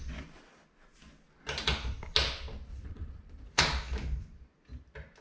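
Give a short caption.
Irregular small clicks, knocks and scrapes of a metal toilet roll holder being turned on its wall bracket and its set screw worked with a small screwdriver.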